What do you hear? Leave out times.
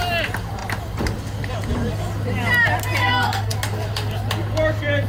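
Scattered calls and shouts from players, coaches and sideline spectators on a football field, carried from a distance over a steady low hum.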